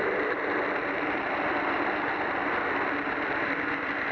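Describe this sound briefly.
HO-scale model diesel switcher, which has no sound decoder, and its train rolling past close by: a steady whirring hum from the locomotive's electric motor and gears and the wheels on the rails, purring like a real diesel.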